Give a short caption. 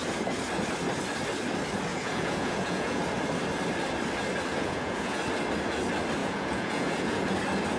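A freight train of open-top gondola wagons rolling past, its wheels clattering over the rail joints, with a steady high-pitched squeal running through the rumble.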